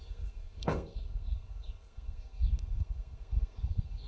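A single sharp metal clank about a second in, as steel parts are handled on the haybine's sickle bar while a sickle section is swapped. The clank rings briefly, and a low fluctuating rumble runs underneath.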